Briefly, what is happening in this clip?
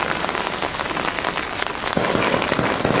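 Low-noise 14 mm roman candle barrage firing a long run of shots: a steady fizzing hiss of burning gold tails and green strobe stars, broken by many sharp pops throughout.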